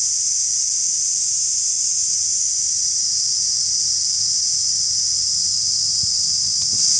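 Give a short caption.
Insects droning steadily at a high pitch.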